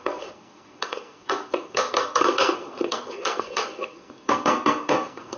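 Metal spoon clicking and scraping against the sides of a plastic measuring jug while stirring a thin flour batter, in quick runs of taps with short pauses between them.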